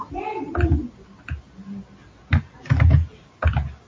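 A few quiet computer keyboard keystrokes and mouse clicks, mostly in the second half, with some faint murmuring from the presenter near the start.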